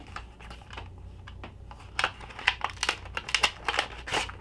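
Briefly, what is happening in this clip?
Plastic clamshell tray and cardboard box of a cable package being handled and pulled apart.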